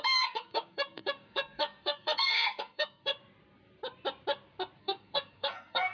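Bantam chickens clucking in a fast, even run of short calls, about four a second, with a couple of longer squawks. A longer, drawn-out call starts near the end.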